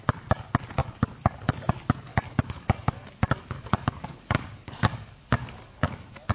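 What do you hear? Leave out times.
Two basketballs dribbled together on an asphalt court.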